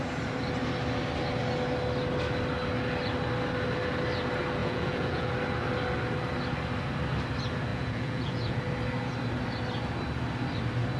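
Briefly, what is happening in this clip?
Amtrak passenger train running away down a street-running track laid in the pavement, a steady rumble with a constant hum and faint scattered clicks.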